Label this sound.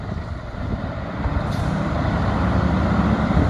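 fire engine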